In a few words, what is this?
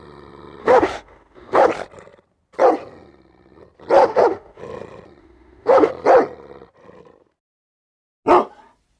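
dog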